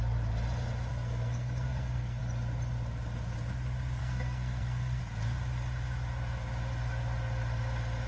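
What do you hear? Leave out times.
Diesel engines of earthmoving machines, a crawler bulldozer and a dump truck, running steadily with a deep low-pitched drone.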